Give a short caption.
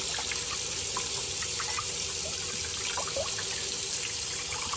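Kitchen faucet running in a steady stream onto a stainless dishwasher spray arm held under it, the water splashing off into the sink. The water is being run into the arm's jet holes to flush out the gunk that clogged them.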